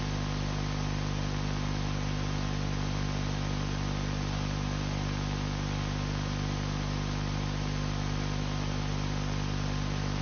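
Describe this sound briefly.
Steady hiss with a constant low electrical hum underneath, unchanging throughout: the recording's noise floor.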